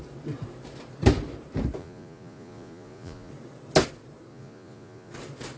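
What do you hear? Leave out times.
Wooden knocks and clunks of beehive frames and hive boxes being handled, several in an irregular run.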